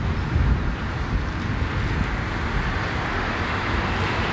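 Wind buffeting a camcorder microphone: a steady, irregular low rumble under a broad hiss.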